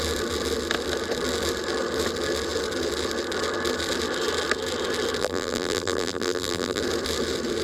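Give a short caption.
Road bicycle riding at racing speed, heard from a camera mounted on the bike: a loud, steady rushing hum of wind over the microphone and the drivetrain.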